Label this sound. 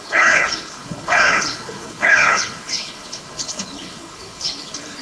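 crow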